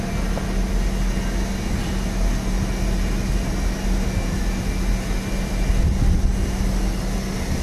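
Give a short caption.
Steady machinery running noise with a constant low hum and rumble, even in level throughout.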